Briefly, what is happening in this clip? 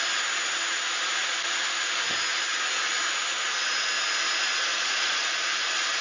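Ryobi One+ cordless drill running steadily, drilling through the holes of a plastic watering-can rose to enlarge them so the rose won't clog.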